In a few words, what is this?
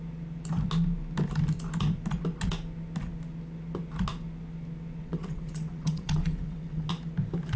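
computer keyboard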